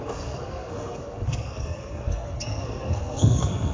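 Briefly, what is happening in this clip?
Play on a court during a match: dull thumps.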